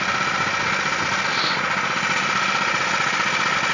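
Small off-road go-kart engine idling steadily.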